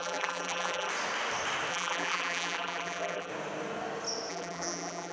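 Basketball being played on an indoor hardwood court: the ball bouncing, sneakers squeaking in short high squeaks near the end, and voices from the players and the hall.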